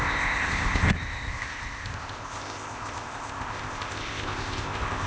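Wind buffeting the microphone and road noise from a moving bicycle. About half a second in, a sharp click; the rushing then drops much quieter and slowly builds again.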